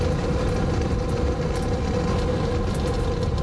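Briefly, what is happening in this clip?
Car engine and road noise heard from inside the cabin: a steady low rumble with an even hum over it.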